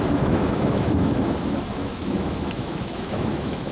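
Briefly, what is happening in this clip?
A thunderclap breaks suddenly.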